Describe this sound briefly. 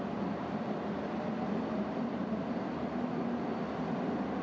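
Electric limited express train pulling out of the platform, its cars running past with a steady rumble and rail noise.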